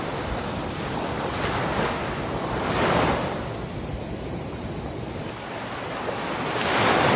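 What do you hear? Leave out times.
Sea surf washing onto the beach, swelling and easing several times, with wind buffeting the microphone.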